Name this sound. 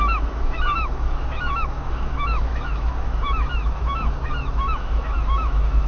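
goose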